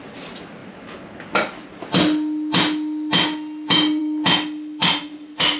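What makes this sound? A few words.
hammer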